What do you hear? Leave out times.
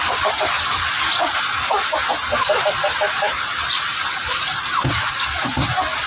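A flock of brown backyard chickens clucking and calling.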